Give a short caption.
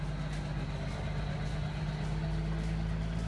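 Diesel engine of the Duel movie semi truck running under load, heard from inside the cab.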